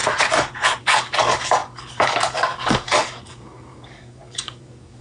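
Small cardboard accessory box scuffing and rubbing against a foam packaging insert as it is pushed into its slot: a brisk run of short scrapes for about three seconds, then one light tap near the end.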